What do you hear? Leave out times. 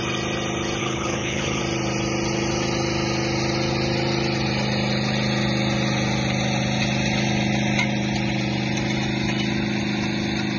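Linn tractor's engine running steadily as it hauls a train of sleighs along, getting gradually louder as it comes closer.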